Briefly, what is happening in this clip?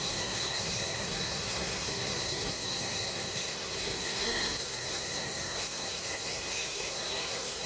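Woodworking machinery running steadily, with a constant high whine over an even noise.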